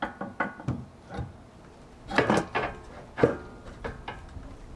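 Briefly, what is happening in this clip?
Metal parts of a long-tail mud motor's shaft and shaft tube being handled, giving scattered clinks and knocks in small clusters with short quiet gaps between.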